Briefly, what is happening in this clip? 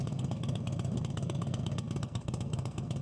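2008 Fatbagger Razorback trike's Gems 120 V-twin engine idling steadily, with an even pulsing beat from its dual exhausts.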